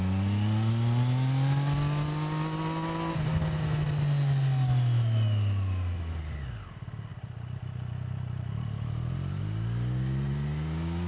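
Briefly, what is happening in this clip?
Stock Triumph Street Triple 765R inline-three engine and exhaust at low speed, the revs rising and falling several times as it pulls away and rolls off.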